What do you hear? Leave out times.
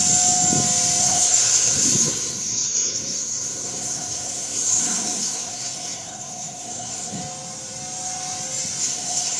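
Blade 450X electric RC helicopter flying aerobatics: a steady high whine from its motor and rotors over whooshing blade noise.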